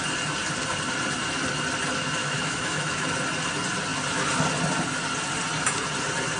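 Porcini mushrooms frying in olive oil in a mess tin over a gas burner: a steady, even sizzle.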